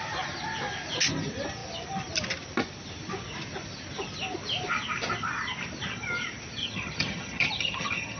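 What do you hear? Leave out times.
Rural outdoor ambience: small birds chirping and chickens clucking, with a thin steady high tone underneath. A few sharp knocks stand out.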